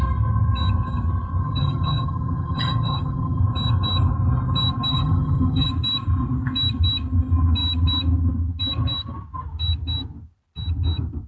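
DJI FPV drone's critical low-battery warning: high double beeps repeating about once a second over the steady hum of its motors as it comes down to land. The motor hum fades and cuts out about nine and a half seconds in as the drone touches down.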